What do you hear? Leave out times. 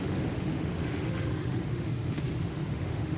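Steady, even rumble of road traffic, strongest in the low end, with no single event standing out.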